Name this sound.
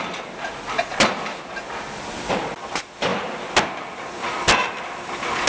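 forging hammer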